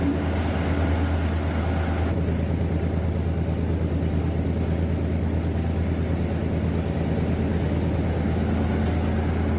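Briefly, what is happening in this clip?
Train running: the steady drone of a diesel locomotive's engine under a continuous rushing rail and running noise.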